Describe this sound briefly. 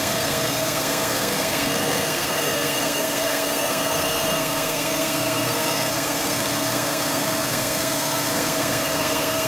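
Fadal VMC 6030 vertical machining center running under its CNC program, a steady machine whir.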